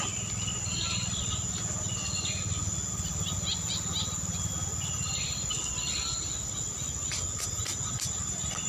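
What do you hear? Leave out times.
Steady high-pitched insect drone, with short chirps repeating over it and a faint low hum beneath.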